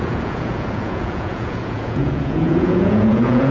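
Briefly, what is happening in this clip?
Car engines running as high-performance cars drive along a city street.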